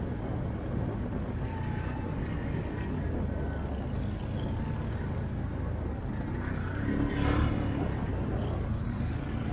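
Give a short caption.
ATV engine running steadily under way.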